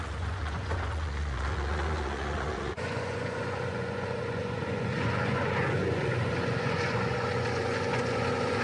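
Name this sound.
pickup truck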